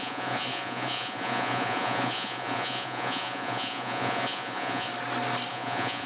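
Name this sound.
drum sander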